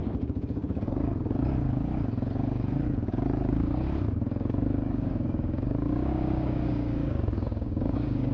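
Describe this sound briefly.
Yamaha Raptor 700 ATV's single-cylinder four-stroke engine running steadily under way on a dirt trail, its pitch rising and falling a little with the throttle. A few knocks and clatter come from the rough ground.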